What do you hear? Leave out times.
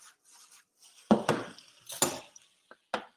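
Cookware clattering at the stove: a utensil clinking and knocking against a pan, with scraping between the knocks and four or five sharp clinks.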